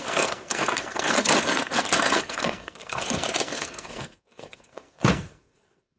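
Clear plastic packaging crinkling and rustling as hands unwrap and handle lathe chuck parts, then one sharp knock near the end.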